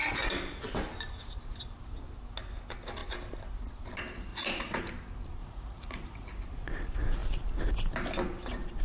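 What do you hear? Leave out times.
Scattered metallic clinks and clicks of a strip of sheet steel being set in and worked in the jaws of a bench-mounted metal shrinker.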